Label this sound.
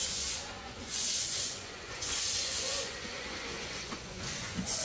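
hiss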